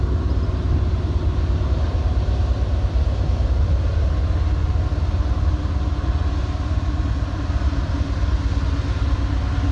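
Low, steady rumble of distant diesel freight locomotives working toward the camera, with no other distinct events.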